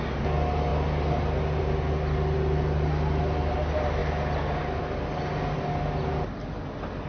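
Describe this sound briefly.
Outdoor machinery noise from idling engines, a steady low hum.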